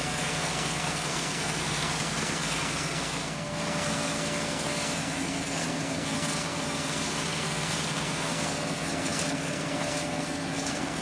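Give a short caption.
Hasatsan H230 self-propelled hazelnut harvester running.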